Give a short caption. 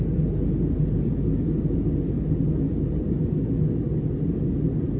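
Steady low rumble of an airliner cabin in cruise flight, jet engine and airflow noise heard from a window seat over the wing.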